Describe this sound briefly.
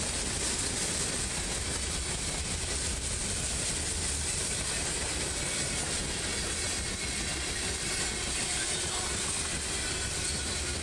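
Freight cars of a mixed freight train (covered hoppers, gondolas, boxcars) rolling past close by: a steady, loud rumble of steel wheels on the rails, without let-up.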